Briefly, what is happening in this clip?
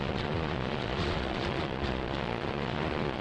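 A vehicle running at a steady speed: an even engine drone holding one pitch under a constant rush of road and wind noise.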